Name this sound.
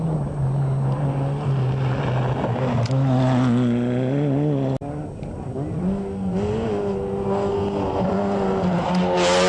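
rally car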